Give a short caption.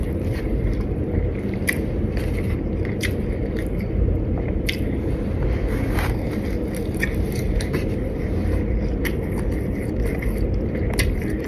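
Close-up mouth sounds of biting and chewing crispy fried tacos: scattered crunches and clicks over a steady low background hum.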